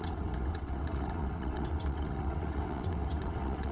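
Steady low rumble of the tug's diesel engines pushing a loaded tank barge, with a few faint clicks.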